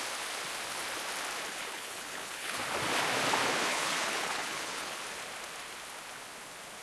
Gentle ocean waves fizzing bubbles 2
Calm waves crashing on a beach with the sound of fizzing bubbles as they break to an end. Recorded in Walton-on-the-Naze, Essex, UK. Recorded with a Zoom H5 MSH-6 stereo mic on a calm winter evening.
beach, bubbles, calm, Essex, fizzing, msh6, north-sea, ocean, ocean-ambient, ocean-waves, sea-bubbles, wave-bubbles, waves, winter